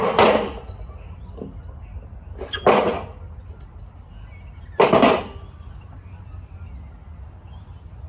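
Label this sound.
timber boards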